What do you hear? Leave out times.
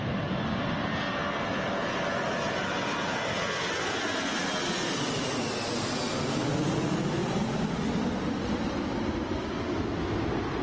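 Four-engined jet airliner, an Airbus A340, at takeoff thrust as it lifts off and climbs low overhead.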